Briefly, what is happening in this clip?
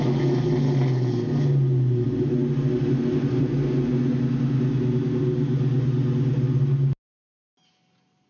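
Ford Mustang Bullitt 4.6-litre V8 exhaust.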